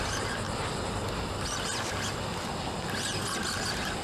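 Spinning fishing reel giving a few short zipping sounds as a hooked fish is fought and reeled in, over a steady outdoor hiss.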